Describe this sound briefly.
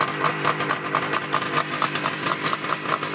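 A 1973 Suzuki two-stroke triple motorcycle engine starting cold on choke after sitting for over a week.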